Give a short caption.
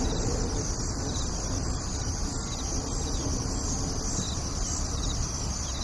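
Insects chirping in a steady high-pitched chorus with faint regular pulses, over a low even rumble.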